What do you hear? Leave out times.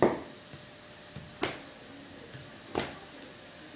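Waxed thread being pulled through stitching holes in leather during hand stitching: about six short, sharp pulls.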